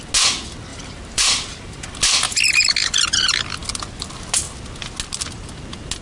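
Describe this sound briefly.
Gunfire at a shooting range: a few loud, sharp shots early on and again later, with many fainter shots and clicks between them.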